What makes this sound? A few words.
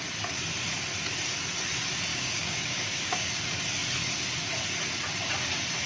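frying food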